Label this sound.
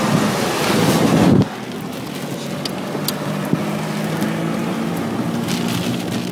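wind noise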